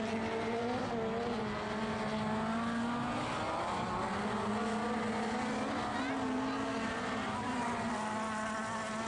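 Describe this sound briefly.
A pack of racing touring cars running loud and continuous on a dirt circuit, their engine notes rising and falling as they accelerate and lift through the turns.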